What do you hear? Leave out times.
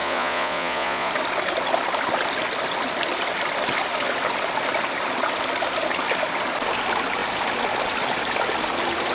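Steady rushing and trickling of a flowing stream.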